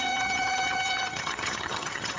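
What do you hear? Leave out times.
Crowd applauding, with two long, steady horn blasts over it.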